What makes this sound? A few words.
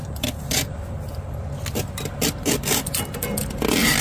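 electrical tape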